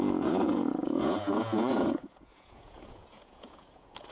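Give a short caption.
Yamaha YZ80 single-cylinder two-stroke dirt bike engine being ridden, its pitch rising and falling constantly with the throttle.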